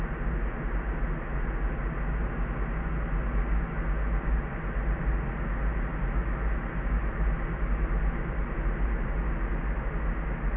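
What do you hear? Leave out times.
Steady layered pink-style sleep noise: a soft, deep rumble with no high hiss. It swells slowly louder over the first two-thirds.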